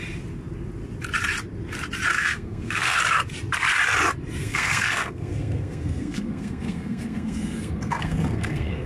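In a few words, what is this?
trowel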